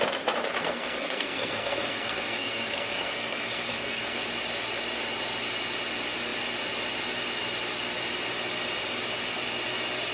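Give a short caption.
Countertop blender running at full speed, blending vanilla ice cream, liqueurs and ice cubes into a frozen drink.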